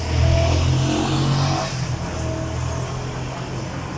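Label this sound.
motor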